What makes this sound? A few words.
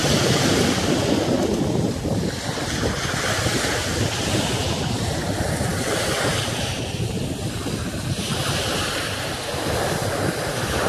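ocean waves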